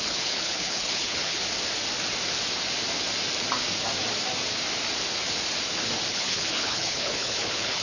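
Steady hiss, brightest in the upper range, with one faint click about three and a half seconds in.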